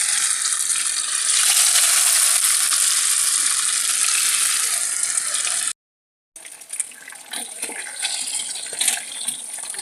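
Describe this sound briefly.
Marinated fish pieces sizzling and crackling in hot oil in a frying pan.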